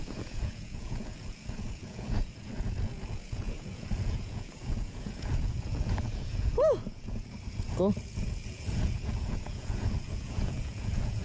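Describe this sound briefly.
Mountain bike rolling over a bumpy dirt trail, picked up by a handlebar-mounted camera: a steady low rumble full of small knocks and rattles from the tyres and frame.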